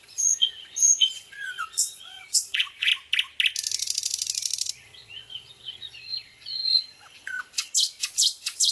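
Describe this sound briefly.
Birds chirping and calling.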